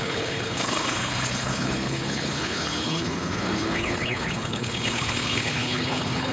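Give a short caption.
A long procession of motorcycles riding past one after another, their engines running in an unbroken stream, the pitch rising and falling as each bike goes by.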